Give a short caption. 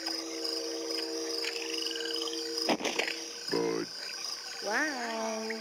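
Frogs croaking: a handful of separate croaks, some sliding down in pitch, over a steady high-pitched background tone.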